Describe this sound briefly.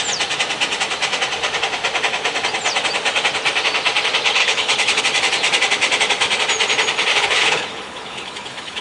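A 15-inch gauge steam locomotive works a passenger train towards the camera, its exhaust beating rapidly over a steady hiss of steam.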